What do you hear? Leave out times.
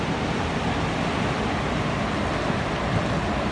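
Fast-flowing Ganga (Ganges) river rushing over rapids: a steady, even roar of water.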